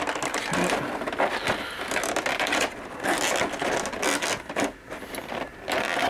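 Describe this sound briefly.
Clear plastic blister tray being handled and shifted, with an irregular run of plastic crinkling, crackling and clicks.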